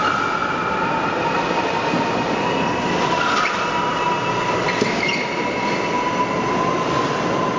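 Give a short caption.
Electric E-Z-GO golf cart's tyres squealing on the smooth concrete floor of a parking garage as it is driven hard and thrown into turns.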